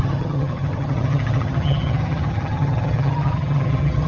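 Motorcycle engines running at low revs close by, a steady low pulsing note, while other motorcycles pass and one engine note rises slowly in pitch.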